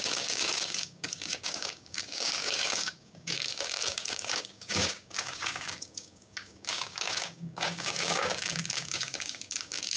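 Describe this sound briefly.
Plastic candy wrappers crinkling and tearing in irregular bursts as sweets are handled and unwrapped.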